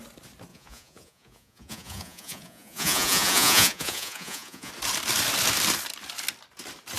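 Crumpled packing paper crinkling and rustling as it is handled in a cardboard box. Faint at first, it grows loud and busy about two and a half seconds in, with brief pauses.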